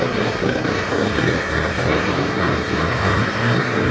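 Quad bike (ATV) engine running under throttle, its pitch rising and falling as it revs.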